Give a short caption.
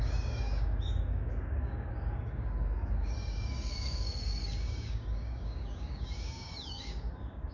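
Several small songbirds singing and calling in woodland, over a steady low rumble.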